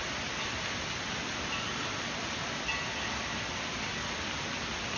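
Steady rushing hiss of spraying and falling water from the splash-pad jets and the water play structure.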